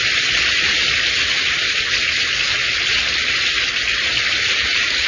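A steady, even hiss with no clear tone.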